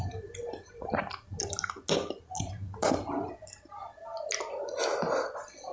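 Fingers squishing and mixing soft khichdi into kadhi, heard close, together with chewing. Two sharp wet smacks stand out, about one and a half and two and a half seconds in.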